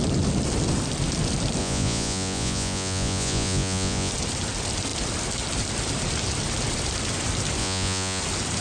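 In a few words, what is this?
rain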